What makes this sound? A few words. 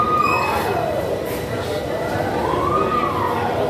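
siren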